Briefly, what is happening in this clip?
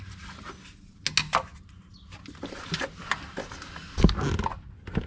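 Scattered clicks and light knocks of a screwdriver and hands working among hoses and parts in a utility vehicle's engine bay.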